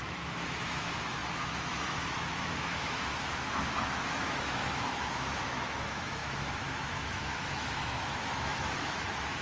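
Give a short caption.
Road traffic noise.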